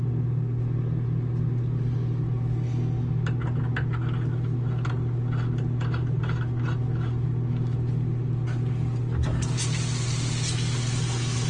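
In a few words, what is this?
faucet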